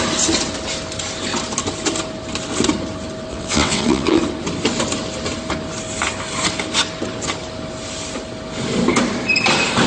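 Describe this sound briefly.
Comarme GEM X350 random-size automatic case sealer running, with a steady hum and frequent small knocks and clatter as cartons pass through.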